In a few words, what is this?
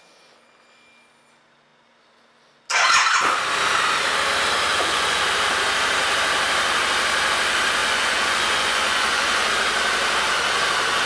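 motorcycle engine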